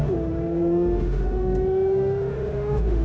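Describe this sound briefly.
Car engine being driven hard on a track lap, its pitch climbing under acceleration and dropping sharply at each of several gear changes, with rushing wind and road noise during the first hard pull.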